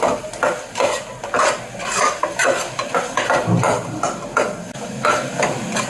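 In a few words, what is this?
stirring spoon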